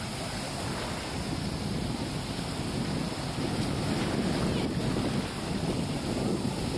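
Small waves breaking and washing in the shallows of a sandy beach, heard as a steady rush of surf, with heavy wind buffeting on the microphone.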